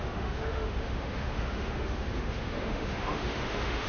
Kolon Pasealekua, Donostia, Gipuzkoa, Espagne - facing the ocean
facing the ocean wave and city sound
Captation ZOOM H6
Gipuzkoa, Euskadi, España, 26 May, ~12:00